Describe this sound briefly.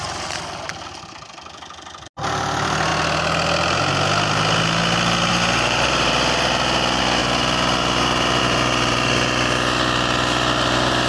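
Tractor engine labouring hard as it pulls a heavily loaded sugarcane trolley, revving up in pitch and holding high.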